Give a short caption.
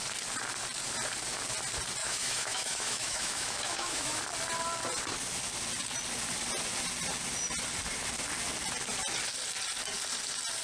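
Eggs, meat patties and toast frying on a flat-top griddle: a steady sizzle.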